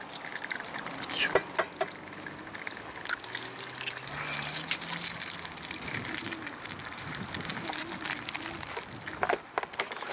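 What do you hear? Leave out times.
Eggs sizzling in hot oil in a small aluminium frying pan over charcoal.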